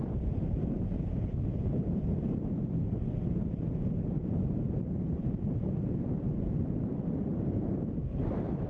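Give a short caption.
Steady wind noise buffeting the camera microphone as it moves at riding speed along a road: a loud, even rush with no engine tone in it.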